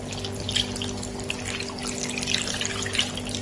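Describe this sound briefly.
Water poured in a thin stream into a pot of chicken wings and curry sauce: a faint, steady trickle and splash over a low steady hum.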